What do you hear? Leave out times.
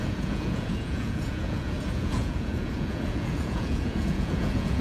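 A freight train's loaded oil tank cars rolling past, steel wheels on the rails making a steady rumble with scattered clicks.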